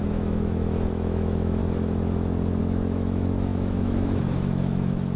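Keeway Superlight 125 motorcycle engine running steadily while riding, with wind noise over it. The engine note shifts slightly about four seconds in.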